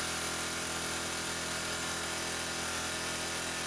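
Parkside PGI 1200 B2 inverter generator's small petrol engine running at a steady speed.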